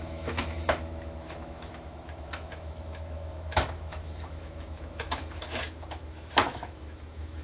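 Scattered small clicks and taps of fingers prying a wire connector loose from a projector's circuit board and plastic chassis, the sharpest click about six and a half seconds in. A low steady hum runs underneath.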